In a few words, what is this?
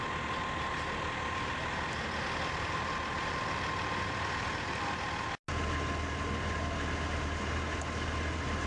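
truck engine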